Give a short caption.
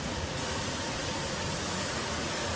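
Automated pneumatic assembly machine running.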